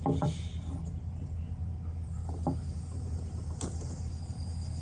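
Canister camp stove: a steel pot knocks down onto the burner, then the gas comes on with a steady hiss about two seconds in, and a single sharp igniter click comes near four seconds as the burner lights. A steady low rumble runs underneath throughout.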